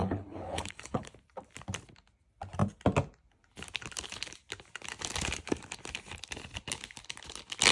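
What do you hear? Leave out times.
Cardboard packaging being opened and handled.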